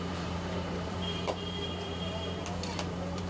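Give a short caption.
Jalebis frying in a large wok of hot oil: a faint hiss over a steady low hum.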